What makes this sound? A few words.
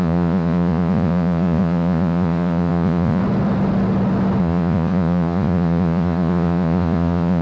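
aircraft engine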